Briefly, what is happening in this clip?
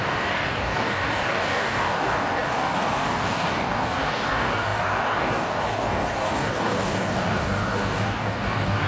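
CFM56 turbofan engines of an Airbus A320 running at low power, a steady rushing noise with a high thin whine.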